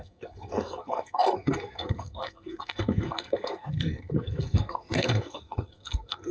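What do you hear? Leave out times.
Chewing and mouth sounds of people eating egg curry with rice by hand.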